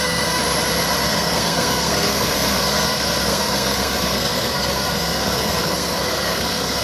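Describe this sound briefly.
Small farm tractor's engine running steadily as it drives a rear rotary tiller through wet paddy mud, growing gradually quieter as it moves away. Two brief clicks sound late on.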